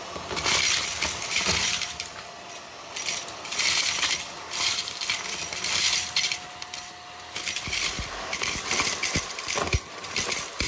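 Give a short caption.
Irregular clinking and clattering of small hard objects, in clusters of rapid clicks with short lulls between.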